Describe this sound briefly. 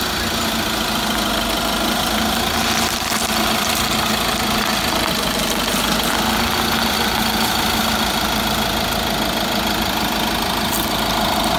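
Diesel engine of a Chausson motorhome built on a Fiat Ducato base, idling and running at low revs as the motorhome creeps onto its pitch.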